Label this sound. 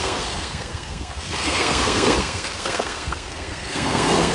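ocean waves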